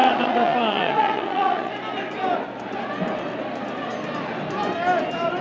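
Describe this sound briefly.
Soundtrack of archival boxing-match footage played over a hall's loudspeakers: ringside crowd noise with a commentator's voice. It sounds narrow and dull, with little above the upper midrange, and starts abruptly.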